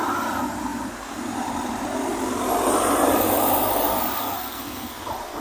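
A car passing on the road, its sound swelling to a peak about two and a half to three and a half seconds in and then fading away.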